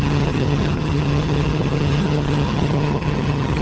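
Honda Transalp XL750's parallel-twin engine running steadily under way, with a constant rush of wind noise. The bike is in its rain riding mode, which the rider says holds the engine back however far he opens the throttle.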